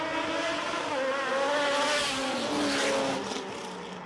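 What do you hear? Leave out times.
Sport motorcycle engines accelerating hard, the revs climbing and dropping back at each upshift.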